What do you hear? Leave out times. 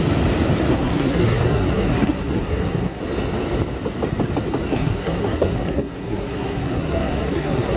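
An Amtrak train of double-deck Superliner cars rolls past, with steady wheel-on-rail noise.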